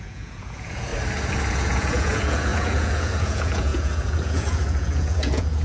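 Detroit Diesel 8V71 two-stroke V8 diesel in a 1967 GMC 9500 truck idling with a steady low rumble that grows louder about half a second in. A brief click comes near the end.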